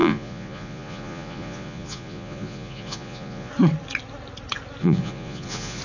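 A fly buzzing steadily around the food, interrupted by a few short, sharp sounds; two of them fall in pitch, about three and a half and four and a half seconds in.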